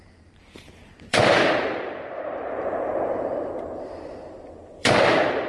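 Two rifle shots from a Smith & Wesson M&P15 AR-15 rifle, about four seconds apart. Each crack is followed by a long echo that rolls back through the woods.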